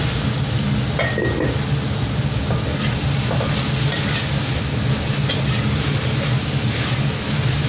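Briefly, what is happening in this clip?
Fresh squid sizzling as it is stir-fried in a hot wok with garlic.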